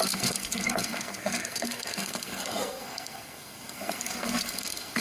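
Close rustling and clicking of camouflage clothing and gear being handled, as the hunter moves in the tree stand, with a sharp knock about a quarter second in and more sharp clicks through the rest.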